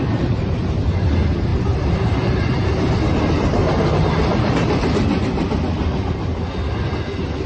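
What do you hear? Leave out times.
Double-stack container freight cars rolling past steadily, a loud continuous rumble of steel wheels on the rails.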